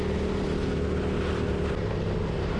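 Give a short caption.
BMW F900R's parallel-twin engine running on the move, its revs rising and falling a few times.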